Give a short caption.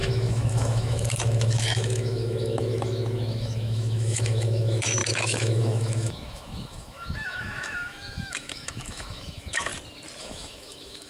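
Hatchet chopping a stick of kindling held upright in a concrete block.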